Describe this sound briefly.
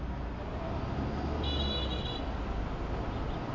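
Street traffic heard from a car driving through city streets: a steady rumble of tyres and engines.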